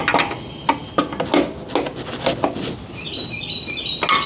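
Metal wrench clinking and clicking against the nylock nut and pivot bolt of a motorcycle's rear suspension linkage as the nut is worked loose: a string of sharp, irregular metallic clicks.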